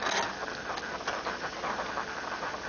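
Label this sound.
bread knife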